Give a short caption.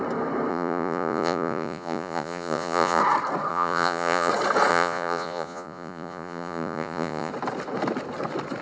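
A car driving, heard from inside the cabin: steady road and engine noise.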